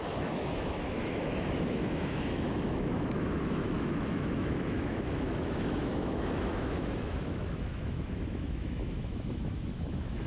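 Wind buffeting the microphone over ocean surf breaking and washing on a beach, with a swell of wash in the first half and a brief hiss near the end.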